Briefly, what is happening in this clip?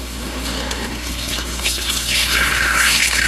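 Dishes being hand-washed in a stainless-steel sink of soapy water: water splashing and suds hissing.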